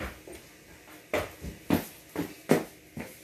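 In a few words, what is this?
knocks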